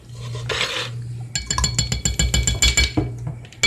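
A measuring spoon stirring in and clinking against a glass jar. A quick run of ringing clinks lasts about a second and a half, with one more clink near the end.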